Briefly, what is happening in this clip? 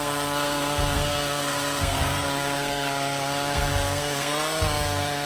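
Chainsaw running at high revs, cutting through a fallen tree trunk.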